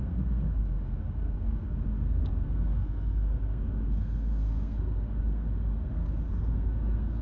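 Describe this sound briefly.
Car driving on a road, heard from inside: a steady low rumble of engine and tyres.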